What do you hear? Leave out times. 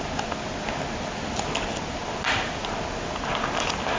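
Hands handling a Ray-Ban sunglasses case and packaging.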